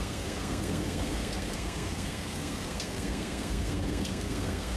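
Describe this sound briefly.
Steady rain from a thunderstorm with a low rumble of thunder beneath it and a few sharp drip ticks.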